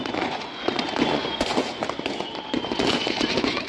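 Fireworks and firecrackers going off all around: a dense, unbroken run of bangs and crackles, several a second and overlapping, with a faint high whistle sliding slowly down in pitch.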